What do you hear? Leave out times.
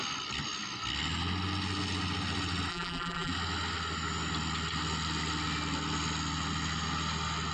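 Diesel engines of a Sumitomo excavator, a Komatsu PC300 excavator and dump trucks running steadily while the excavators dig and load ore.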